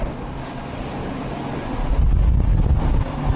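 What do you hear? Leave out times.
Motorboat with outboard power running at speed, a steady engine hum and whine over rushing water and wind.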